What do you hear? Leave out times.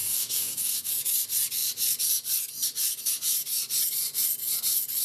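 Blue-steel mini nakiri blade stroked back and forth under finger pressure on a wet 320-grit Nubatama Bamboo waterstone.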